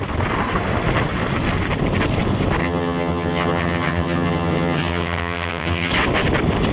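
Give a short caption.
Wind rushing over the microphone of a moving motorcycle, a steady loud roar of air that swells and eases several times.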